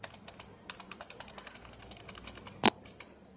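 Fast typing on a computer keyboard: a quick run of key clicks, several a second, with one much louder keystroke about two and a half seconds in.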